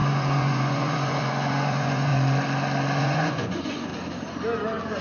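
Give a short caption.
Dodge Ram pickup's Cummins diesel straight-six pulling a sled under full throttle.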